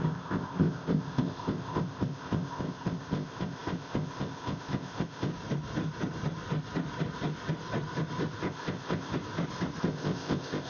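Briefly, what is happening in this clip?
GWR 14xx 0-4-2 tank engine No. 1450 hauling a four-coach train past.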